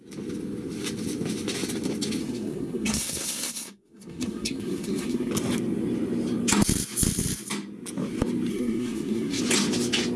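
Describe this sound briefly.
Steel square tubing being handled and clamped.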